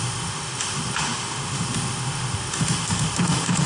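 Computer keyboard keystrokes: a couple of single taps about a second in, then a quick run of taps near the end.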